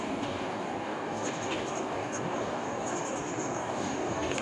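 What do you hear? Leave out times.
Two coupled Alstom Citadis Dualis tram-trains running past with a steady rolling rumble.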